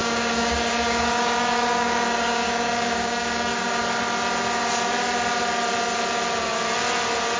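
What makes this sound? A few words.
motor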